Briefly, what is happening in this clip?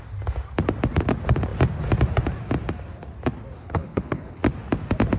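Aerial fireworks exploding.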